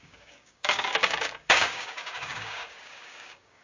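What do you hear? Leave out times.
Coins tossed into a slatted wooden offertory box: a few light knocks.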